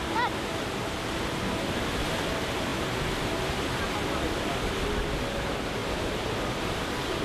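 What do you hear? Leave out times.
Steady rushing of water from the waterfalls cascading beneath the trestle and around the passing riverboat, with faint voices of other passengers underneath.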